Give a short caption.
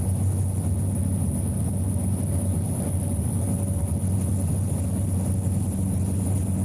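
Loud, steady drone of a small Susi Air turboprop's engine and propeller running at constant power, with a constant high whine above it.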